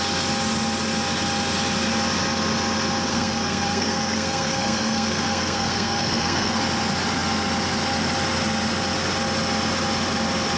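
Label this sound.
directional drill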